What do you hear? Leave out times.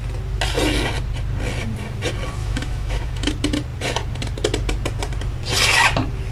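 Scissors cutting through stiff hard paper: faint snips and scraping of the blades.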